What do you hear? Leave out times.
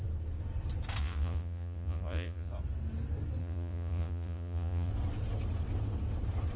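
Komatsu GD655 motor grader's diesel engine running steadily under load, a loud, even low drone heard from inside the cab while the blade grades the dirt road.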